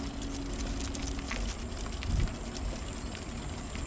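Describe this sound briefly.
A bicycle ride heard from inside a wicker front basket: a steady rumble from the ride with light rattling clicks and a few sharper knocks from bumps.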